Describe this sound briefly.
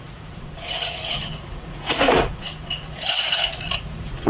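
Wooden colored pencils clinking and clattering against each other and against a ceramic pencil pot as a hand rummages through them.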